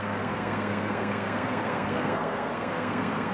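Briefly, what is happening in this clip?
Steady rustling of a large congregation of worshippers moving on carpeted floor as the rows rise from prostration and settle into sitting.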